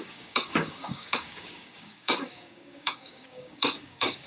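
Plastic stylus tip clicking and scraping on the glass of an interactive touchscreen display while a word is handwritten: about nine short, irregular ticks.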